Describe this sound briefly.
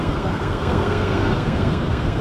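Motorcycle running at riding speed.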